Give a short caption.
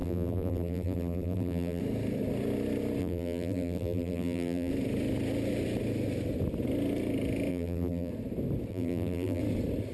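Off-road enduro dirt bike engine being ridden hard, its revs rising and falling with the throttle.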